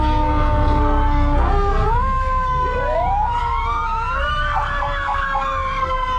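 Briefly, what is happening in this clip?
Several emergency-vehicle sirens sounding at once.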